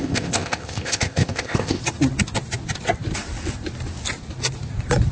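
Wooden pestle pounding in a mortar, quick uneven knocks several times a second, crushing chilies and peanuts for a papaya salad.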